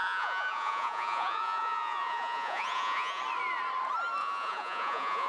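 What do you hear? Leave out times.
Large crowd cheering and screaming, many high-pitched voices overlapping without a break.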